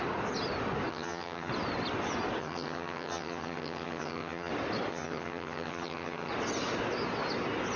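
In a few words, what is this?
bird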